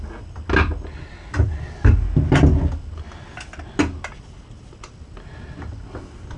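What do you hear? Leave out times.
Sharp clicks, taps and knocks of Minelab Equinox 800 metal-detector shaft parts being handled and fitted together on a wooden bench. They come in two busy spells.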